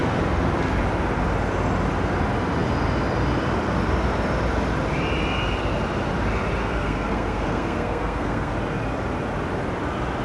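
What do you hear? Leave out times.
Passenger coaches of a departing locomotive-hauled train rolling out over the station tracks, a steady rumble that slowly fades as the train draws away.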